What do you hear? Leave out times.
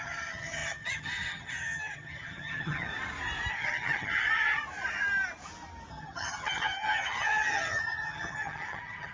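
Gamefowl roosters crowing over and over in several bouts from pen to pen, with chickens clucking in between.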